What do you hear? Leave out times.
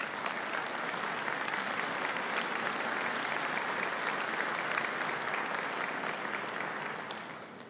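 Audience applauding.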